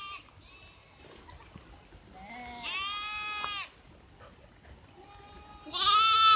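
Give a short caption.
Sheep bleating in a grazing flock.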